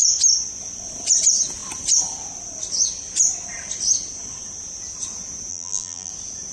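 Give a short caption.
Birds chirping at short, regular intervals.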